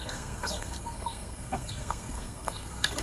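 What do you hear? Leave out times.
Soft close-up eating sounds of rice and curry eaten by hand: chewing, lip-smacking and many small wet mouth clicks.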